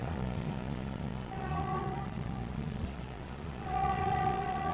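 Cars and motorcycles crossing a railway level crossing, engines running in a steady rumble. A horn sounds twice: briefly about one and a half seconds in, then for about a second and a half, louder, near the end.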